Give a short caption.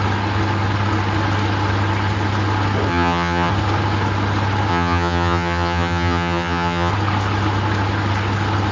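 Hotpoint NSWR843C washing machine filling with water: a steady electrical hum from the inlet valve under the rush of water into the drum.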